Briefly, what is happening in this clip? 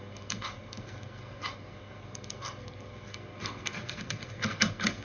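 Scattered small clicks and ticks from hands working at a fly-tying vise, winding thread and handling fibres.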